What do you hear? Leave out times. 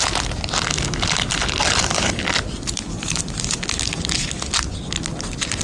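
Plastic wrapper of a Snickers bar crinkling and tearing as it is handled and opened, with crunchy bites of the bar mixed in.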